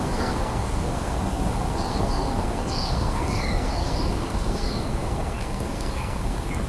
Soundscapes > Nature
TPE-011 Taiwan Park Birds & White Noise Background
A snapshot of sounds recorded in a park in Taiwan August 2025 with bird sounds, a dog barking irregularly, cars in background which sounds a little bit like "white noise".
Bird-sounds, Field-Recording